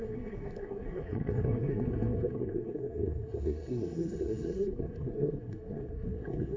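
Muffled underwater noise from a submerged camera: a dense, steady low rumble of moving water, with faint thin tones above it and a short high buzz about three and a half seconds in.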